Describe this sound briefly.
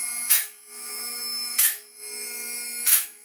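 Electric-hydraulic power unit of an Atlas 408-SL four-post car lift running with a steady hum as the ramps rise.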